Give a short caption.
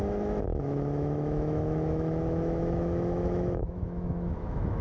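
Mini Countryman John Cooper Works' turbocharged four-cylinder exhaust, heard right at the tailpipe while driving, accelerating up through the gears. The pitch rises in each gear and drops at each upshift.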